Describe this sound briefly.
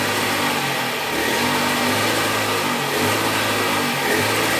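Small two-stroke engine of a handmade mini bike running through the engine's original exhaust.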